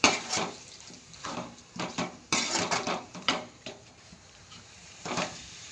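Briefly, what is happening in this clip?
A spoon scraping and knocking against a metal pan as marinated chicken is stirred into frying masala paste, with the mixture sizzling underneath.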